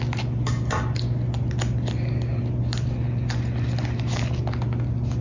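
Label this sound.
scissors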